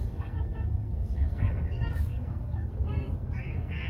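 Distant, unintelligible voices of youth soccer players and onlookers calling out across the field, in short high-pitched bits, over a steady low rumble.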